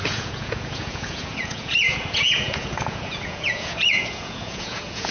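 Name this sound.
ambience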